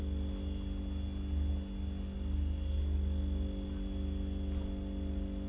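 Low, steady electrical hum, with one brief click near the end.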